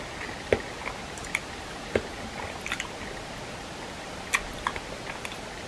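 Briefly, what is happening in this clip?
A person eating seafood boil up close: chewing, with irregular short wet smacks and clicks from the mouth and from licking sauce off her fingers, over a quiet room.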